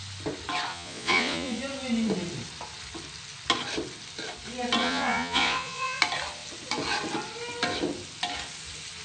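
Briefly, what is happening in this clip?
Metal spatula stirring and scraping a sambal of eggplant and petai beans around a steel wok, with irregular clinks and scrapes against the pan over the sizzle of the frying food.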